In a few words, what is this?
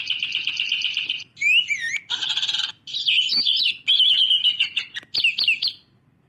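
budgie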